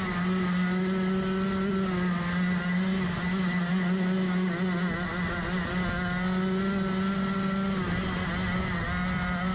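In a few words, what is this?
kart engine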